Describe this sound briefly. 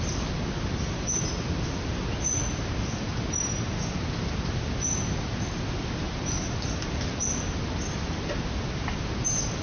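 Small birds chirping.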